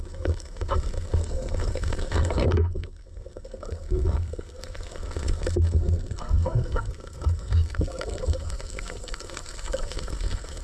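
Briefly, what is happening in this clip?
Muffled underwater sound heard through a diving camera housing: water sloshing and gurgling over a low rumble, with irregular knocks.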